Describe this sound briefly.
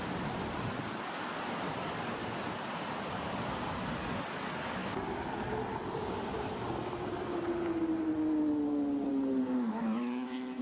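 Steady road traffic noise.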